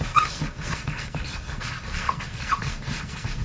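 Pens scratching on paper pads in quick short strokes, with a few brief squeaks from the pen tips; faint.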